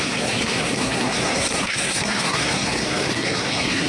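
Steady rush of running water, with one brief sharp knock about two seconds in.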